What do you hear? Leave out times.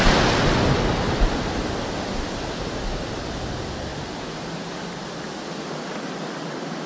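Surf breaking around the legs and washing through the shallows.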